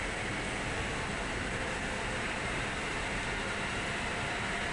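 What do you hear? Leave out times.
Steady outdoor ambient noise, a low rumble and hiss with no distinct events.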